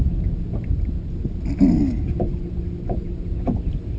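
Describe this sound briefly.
Water slapping against the hull of a bass boat, with wind on the microphone giving a steady low rumble, and scattered small clicks and knocks from the deck and fishing tackle.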